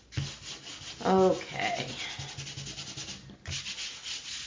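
Fingers rubbing powdered graphite into drawing paper in rapid back-and-forth strokes, with a brief break just before the end. About a second in there is a short vocal sound.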